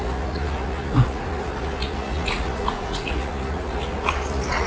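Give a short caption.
Close-miked eating sounds.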